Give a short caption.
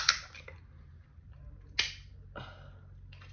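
Dungeness crab shell being cracked, picked apart and bitten by hand while eating: scattered sharp cracks and clicks with wet chewing.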